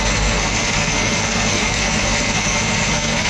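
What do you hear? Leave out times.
A motor running steadily, an even mechanical hum like an engine idling.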